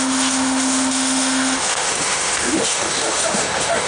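Two dogs, one a Briard, playing in the snow and vocalizing in short, wavering sounds from about two and a half seconds in. A steady hum runs for the first two seconds and then stops.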